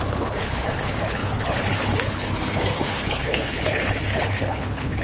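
Narrowboat engine running at a steady low hum, with water noise and faint distant voices over it.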